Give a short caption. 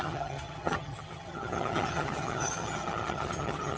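Diesel engines of a dump truck and a small crawler bulldozer running steadily.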